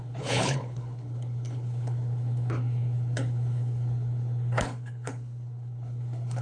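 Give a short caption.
Industrial sewing machine's motor humming steadily.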